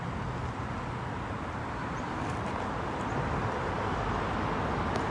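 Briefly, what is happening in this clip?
Steady outdoor background noise, mostly a low rumble.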